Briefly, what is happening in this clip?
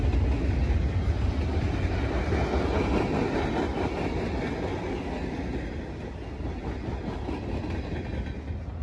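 Freight train cars rolling past close by: a steady loud rumble and clatter of steel wheels on the rails.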